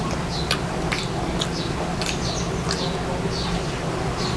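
Small bird chirping repeatedly, about two short high chirps a second, over a steady low hum. A few sharp clicks of mouth sounds from chewing a burger come in the first two seconds or so.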